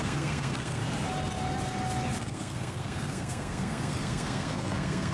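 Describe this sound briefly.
Steady street traffic: motor vehicles running close by with a continuous low rumble.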